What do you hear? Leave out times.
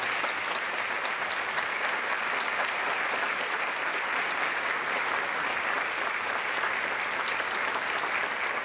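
Theatre audience applauding steadily, a dense even clapping that greets the orchestra as it takes the stage.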